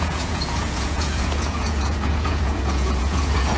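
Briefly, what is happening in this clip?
Mini bulldozer's diesel engine running steadily with a strong low hum, with many small clicks and clatter over it.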